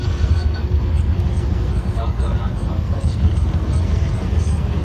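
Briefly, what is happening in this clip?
A steady low rumble with faint voices now and then.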